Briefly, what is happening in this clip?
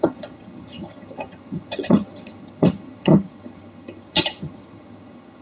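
Small metal tools and hardware clicking and clinking as tiny brass nuts are driven onto magnetron mounting screws with a 5.5 mm nut driver.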